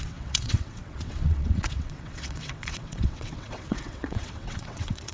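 Footsteps on a concrete driveway: irregular scuffs and knocks over a low rumble on the microphone.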